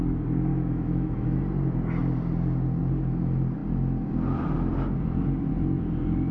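Car engine running steadily while driving slowly in town: an even, low engine hum with road rumble beneath it.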